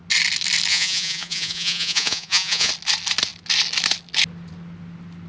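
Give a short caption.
Handling a VFC BCM MCMR gas-blowback airsoft rifle's magazine: a couple of sharp clicks.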